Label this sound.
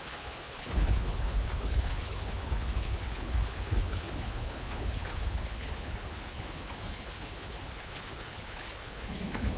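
thunderstorm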